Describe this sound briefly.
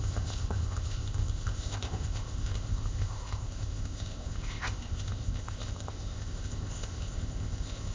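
A wood fire under a grill rack crackling with scattered faint pops, over a steady low rumble.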